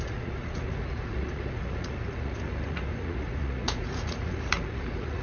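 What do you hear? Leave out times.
A few light clicks and taps.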